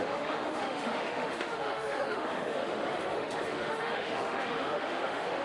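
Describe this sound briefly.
Crowd chatter: many people talking at once in a room, a steady babble of overlapping conversation with no single voice coming through clearly.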